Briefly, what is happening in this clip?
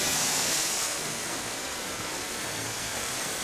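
Steady rush of heavy rain and running flood water on a street, with cars driving through the flood water: three louder swishing rushes of tyres throwing up spray, the first two cutting off abruptly.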